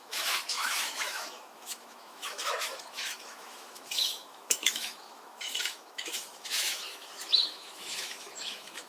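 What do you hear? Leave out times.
Garden rake scratching and rustling through dry leaves and fallen thuja needles on a flower bed, in short, irregular strokes.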